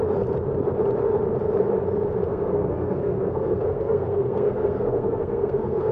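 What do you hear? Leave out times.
Steady riding noise of a bicycle rolling along a concrete street, picked up by a bike-mounted camera: an even rushing hum with faint scattered ticks above it.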